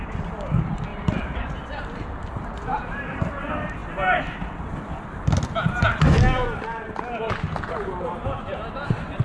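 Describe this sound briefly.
A football being kicked and knocking against the pitch's boards in sharp thuds.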